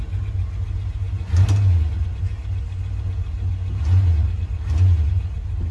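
1966 Dodge D100's 318 Poly V8 running just after a cold start, on a little choke, heard from inside the cab. A steady low rumble that swells briefly three times, about two, four and five seconds in.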